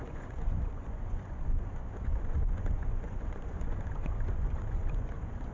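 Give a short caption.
Steady rain falling, with scattered small ticks and uneven low rumbles.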